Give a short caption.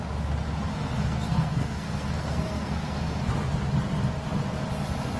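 Doosan DX350LC-3 excavator's diesel engine running steadily under load while it digs.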